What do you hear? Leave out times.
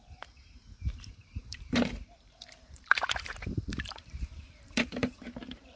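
Irregular sloshing in shallow water, broken by scattered sharp clicks and low knocks.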